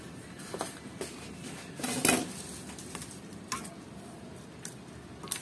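Metal spoon stirring a thin sauce in a stainless steel bowl, scattered clinks and scrapes of spoon against bowl, the loudest about two seconds in.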